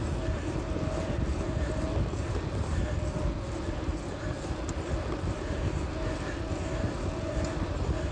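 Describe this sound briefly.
Bicycle rolling along a paved trail, heard through a phone mounted on its handlebar: a steady rumble of tyres on asphalt and handlebar vibration, with a faint hum that comes and goes.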